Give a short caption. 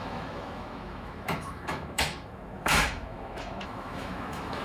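A wooden front door handled and shut.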